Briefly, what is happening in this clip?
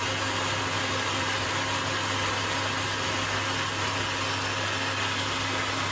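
Kenwood Blend-Xtract jug blender running steadily as it purées strawberries, watermelon and milk into a smoothie.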